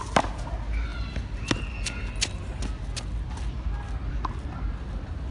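A rubber handball being struck, with one loud smack about half a second in, then several lighter taps and knocks over the next few seconds. A steady low rumble runs underneath.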